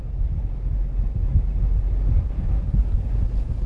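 Steady low rumble in a car cabin, with no clear motor whine or clicks.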